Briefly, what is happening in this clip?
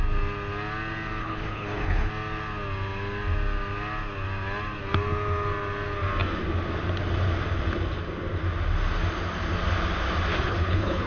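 Snowmobile engine running under throttle, its pitch wavering up and down as the throttle changes.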